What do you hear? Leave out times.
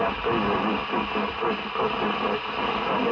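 A voice received over a CRT 6900N CB radio on FM, coming through its speaker with a steady hiss under it.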